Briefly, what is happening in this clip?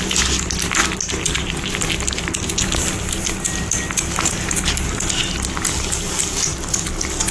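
Kittens scrambling about in a cardboard box: a steady stream of small clicks, taps and scratches from paws and claws on the cardboard, mixed with the crunching of dry cat food being eaten.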